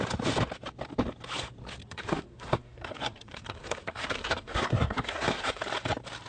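Unboxing noises: a cardboard box and its inner tray being opened and handled, with scissors snipping packaging, in an irregular run of clicks, scrapes and rustles.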